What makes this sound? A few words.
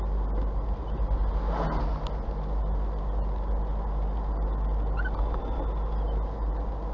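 car interior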